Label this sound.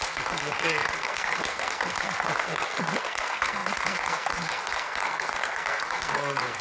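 applause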